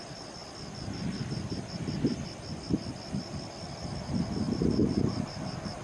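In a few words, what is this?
wind noise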